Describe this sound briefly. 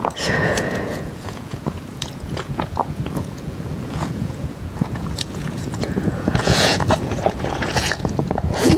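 Close-up mouth sounds of a person eating spicy Buldak fire noodles and curry: wet slurping of noodles, chewing and lip smacks in an irregular stream of sharp clicks.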